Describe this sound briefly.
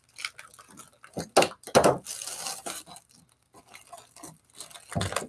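Thin plastic crinkling and tearing as it is peeled off a Funko Pop vinyl figure's box, in irregular bursts of rustling.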